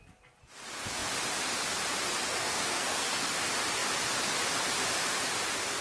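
Water pouring over the weirs between concrete trout raceways: a loud, steady rushing that fades in about a second in.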